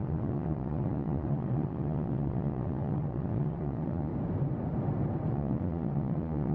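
Steady rushing cabin noise of an airliner in flight, heard from inside the cabin at a window seat.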